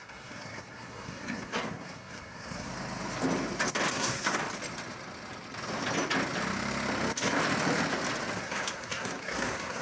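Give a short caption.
Mahindra 265 DI tractor's three-cylinder diesel engine working under heavy load as the tractor strains to pull its trailer free of where it is stuck.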